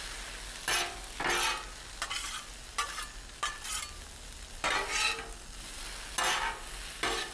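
Two metal spatulas scraping and clacking on the steel top of a Blackstone griddle, about one uneven stroke a second, as broccoli, onions and rice noodles are tossed together. Steady sizzling of the frying food runs beneath.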